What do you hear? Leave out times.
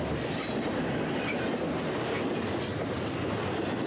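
Double-stack intermodal container cars rolling past at track speed: steady loud wheel-on-rail noise with rhythmic clicking and intermittent high wheel squeal.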